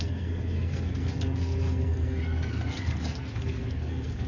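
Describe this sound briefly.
A steady low motor hum.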